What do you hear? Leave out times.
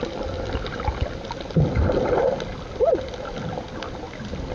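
Water sloshing and gurgling around a small fishing boat, with scattered knocks.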